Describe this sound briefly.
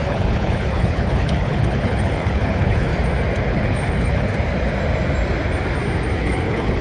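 Steady rushing roar of the Rhine Falls, a large waterfall of churning white water.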